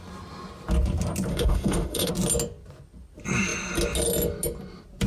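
Close handling noise with clicks and light metallic rattles, in two bursts: one about a second in and another around four seconds in, with a short lull between.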